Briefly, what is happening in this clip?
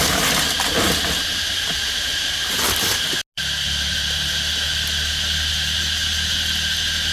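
Insects chirring steadily in a high, even drone, with irregular rustling and handling noises now and then.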